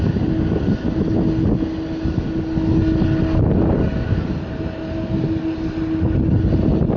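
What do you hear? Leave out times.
Jet engines of a Boeing 777 airliner at taxi idle: a steady hum with a held whine, with wind buffeting the microphone in irregular gusts.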